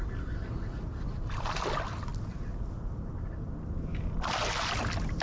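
Water sloshing and splashing around a fishing kayak in three short bursts, over a steady low rumble.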